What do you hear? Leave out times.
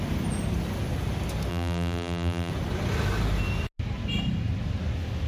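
Street ambience dominated by a steady low rumble of road traffic.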